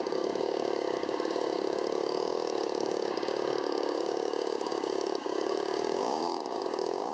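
Radio-controlled model airplane engines droning steadily overhead, with the pitch gliding up and down near the end as the planes manoeuvre.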